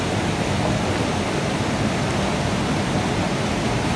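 Rushing whitewater of a fast rocky stream, a steady even rush with no change in level.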